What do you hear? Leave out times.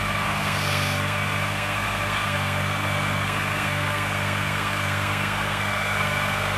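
A 2014 Honda CB1100's air-cooled inline-four engine idling steadily, just started.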